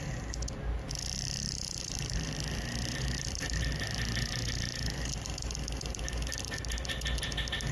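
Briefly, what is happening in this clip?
Small, irregular clicks and scratches of a jeweler's steel tool working the surface of a gold pendant.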